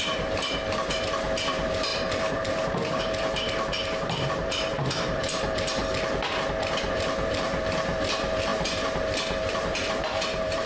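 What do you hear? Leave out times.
Mechanical power hammer forging hot steel, striking in a rapid, even rhythm of blows over a steady tone from the machine.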